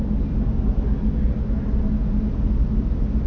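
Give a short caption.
Steady low mechanical hum made up of a few fixed low tones over a faint even hiss.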